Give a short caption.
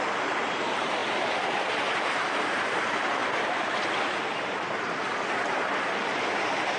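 Small waves washing on the shore.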